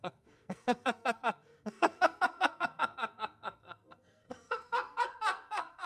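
A man laughing hard: long runs of quick "ha" pulses, about five a second, broken by short breaths.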